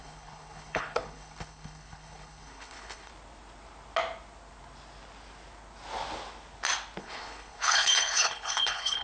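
Knocks and clinks of a steel shaft and an aluminium bearing housing being handled, set down and touched together. A few sharp knocks are spread apart, then a cluster of ringing metallic clinks comes about seven and a half to eight and a half seconds in.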